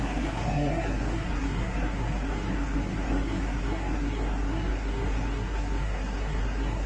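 Underground metro platform noise at an MTR station: a steady wash of train and ventilation noise. The last notes of a two-pitch alternating door chime end about a second in, and a steady low hum fades out about five and a half seconds in.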